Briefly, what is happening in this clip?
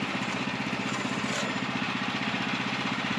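Gas engine of a Woodland Mills HM130MAX portable bandsaw mill running steadily.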